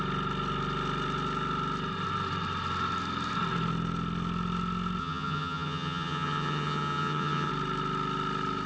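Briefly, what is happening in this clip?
Motorcycle engine running under way, its note rising and falling several times, over a steady high whine.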